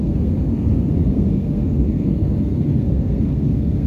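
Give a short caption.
Steady low rumble of engine and airflow noise inside the cabin of an Airbus A321 in flight, even and unbroken.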